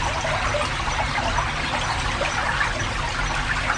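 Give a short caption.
Shallow stream trickling and burbling over rocks between concrete channel walls, with a few brief louder plinks. A low rumble of road traffic from a nearby bridge comes and goes underneath.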